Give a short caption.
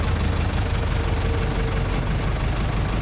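Tractor diesel engine running steadily while the three-point hitch's hydraulic lift cylinder cycles a heavy shredder.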